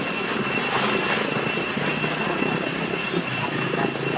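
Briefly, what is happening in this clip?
Forest ambience: a steady high tone and a low distant drone.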